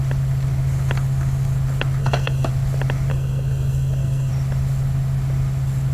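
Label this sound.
wire connector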